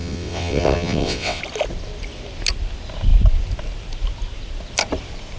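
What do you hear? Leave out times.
Handling noise in a small boat: several sharp clicks and knocks and a couple of low thumps.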